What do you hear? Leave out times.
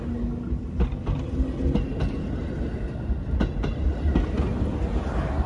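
JR Hokkaido 721 series electric train departing and running past at close range, its wheels clattering over the rail joints.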